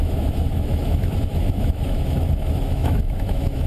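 Low, steady rumble of a car driving on a wet highway, heard from inside the cabin: road and engine noise.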